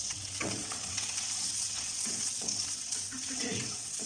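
Chopped onions sizzling in a little hot oil in a nonstick kadai, just added and starting to sauté. A wooden spatula stirs them, scraping and tapping against the pan now and then.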